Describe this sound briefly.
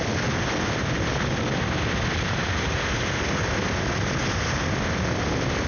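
Storm surf breaking over a rocky shore: a loud, steady rushing of crashing waves and churning foam, with a rumble in the low end that suggests strong wind on the microphone.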